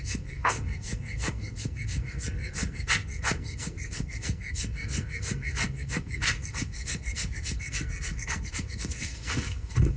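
Rubber-bulb alcohol ink blower squeezed rapidly, a quiet run of short air puffs and clicks about five a second, pushing wet ink across the panel. One knock near the end.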